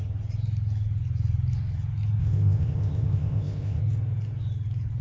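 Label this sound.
cat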